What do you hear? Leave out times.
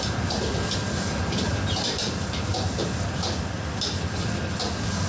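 Food stir-frying in a hot pan, with many clicks of a metal utensil against the pan.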